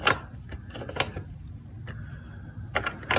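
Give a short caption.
Irregular metallic clicks and clinks of a hand wrench working the rear axle nut of a Kawasaki W800 motorcycle as the nut is snugged by hand, before final torquing.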